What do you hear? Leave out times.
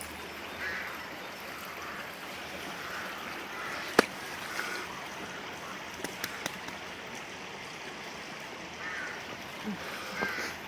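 Woodland ambience.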